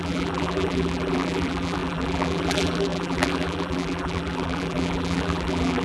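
Steady rushing background noise with a faint murmur of voices, and two short sharp snaps about half a second apart a little before the middle.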